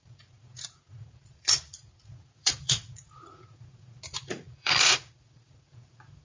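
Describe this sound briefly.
Scattered sharp metallic clicks and clinks of a laminated steel padlock and lock picks being handled.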